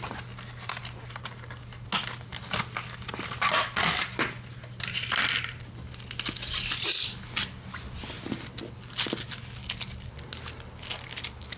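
Stiff clear plastic blister packaging being pried open and handled: irregular crackling and crinkling with sharp snaps, the loudest snap about four seconds in, followed by lighter clicks and rustles.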